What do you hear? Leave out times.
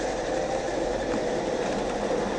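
A 16 mm scale live steam garden train, pulled by three steam locomotives, runs past on the track with a steady rolling rumble of its wheels and coaches.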